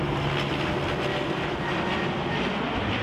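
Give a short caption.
De Havilland Canada Dash 8 twin turboprop on landing approach: its propeller drone slides down in pitch as it passes.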